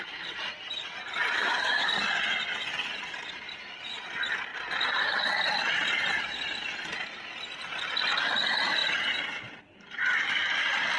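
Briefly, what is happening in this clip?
Battery-powered toy remote-control car driving in bursts on rough concrete: its small electric motor and plastic gears whir while its hard plastic wheels scrape and rattle on the ground.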